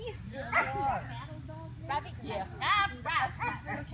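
A dog barking on an agility run, a string of short, high barks, the loudest about a second in and another cluster around the three-second mark.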